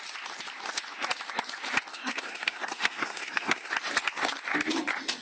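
Small audience applauding: a dense run of many overlapping hand claps, easing off slightly near the end.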